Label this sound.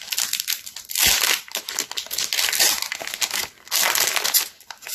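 foil wrapper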